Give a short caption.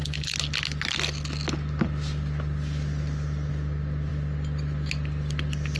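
Hands handling a headlamp and its elastic head strap.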